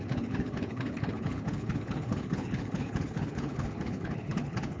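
Vintage John Deere two-cylinder tractor engine running at low throttle with a steady, even beat as the tractor creeps up onto a see-saw balance beam.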